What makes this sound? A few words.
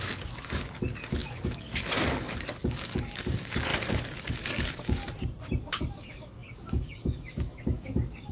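bird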